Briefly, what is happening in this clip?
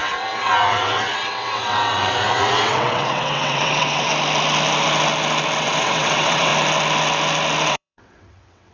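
Angle grinder running over a softwood formwork board, roughly grinding the surface to make it look like an old beam.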